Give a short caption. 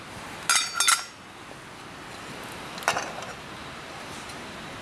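Metal cookware clinking and knocking: pot lid, tofu bowl and a titanium cup handled in turn, with hot dashi broth poured from the pot into the cup of sake.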